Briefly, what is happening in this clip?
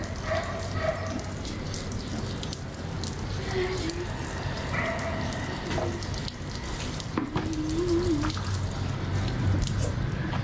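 Water running steadily from a tap, with a tune heard now and then over it.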